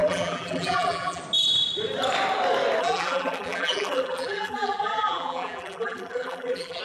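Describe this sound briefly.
Basketball game in a large gym: a ball bouncing on the hardwood court.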